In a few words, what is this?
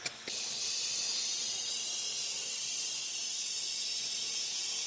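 tyre inflation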